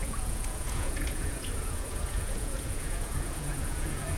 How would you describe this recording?
sounds of jumping fish, a distant party, people talking, church bells, (Sony PCM D50, Primo EM172)